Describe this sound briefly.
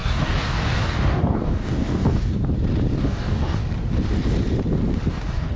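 Wind buffeting the camera microphone during a fast ski descent, a heavy steady rumble.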